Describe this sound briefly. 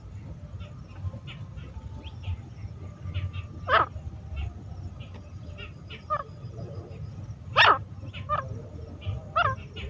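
Female grey francolin (teetar) calling.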